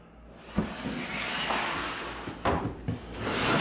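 Plastic snake tub sliding in a tub rack: a sharp click about a second in, a scraping slide, two knocks near the three-second mark, then another scraping slide.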